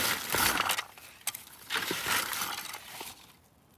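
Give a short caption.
Plastic berry rake scraping through lingonberry shrubs and dry twigs.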